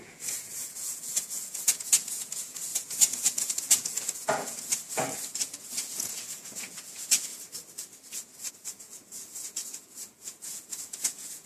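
A hand rubs and shakes flakes of imitation gold leaf through the mesh of a small handled kitchen sieve, making a rapid, irregular scratchy crackle of many tiny clicks.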